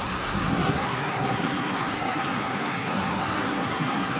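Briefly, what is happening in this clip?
ICE 1 high-speed electric train passing: a steady rush of wheel and rolling noise with a faint whine.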